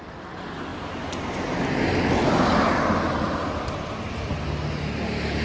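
Cars passing on a road: tyre and engine noise swells to a peak about two and a half seconds in and eases off, then a second vehicle with a low engine hum grows louder near the end.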